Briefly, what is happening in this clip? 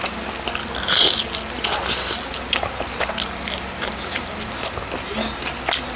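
Close-miked chewing and biting of juicy grilled marinated lamb: wet mouth sounds with irregular sharp clicks, a few louder ones scattered through.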